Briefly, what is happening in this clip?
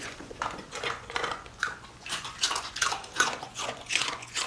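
A dog crunching and chewing dry twisted pasta snacks.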